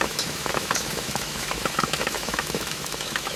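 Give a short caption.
Water pattering and splashing: a dense hiss full of many small sharp drops.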